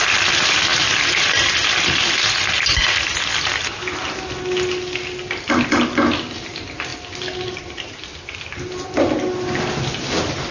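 Marinated fish pieces shallow-frying in oil in a pan, sizzling loudly while a spatula turns them, with a single knock about three seconds in. After about four seconds the sizzle dies down to a faint crackle, the burner having been switched off once the fish is cooked.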